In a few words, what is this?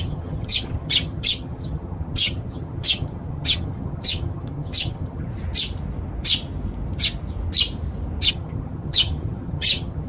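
sparrow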